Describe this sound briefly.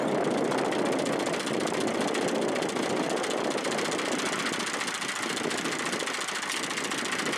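David Brown tractor engine running steadily under load while pulling a mounted plough, growing louder as it comes near.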